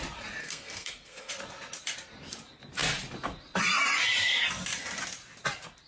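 A sharp smack about two and a half seconds in, followed about a second later by a loud, drawn-out pained cry.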